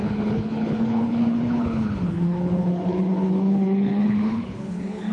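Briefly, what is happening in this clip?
Suzuki Swift hatchback's engine revving hard through the gears and falling away again and again as it is thrown through a tight slalom course, with tyres squealing at times.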